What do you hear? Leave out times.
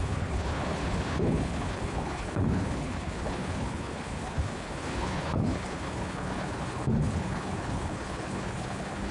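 Heavy rain falling steadily.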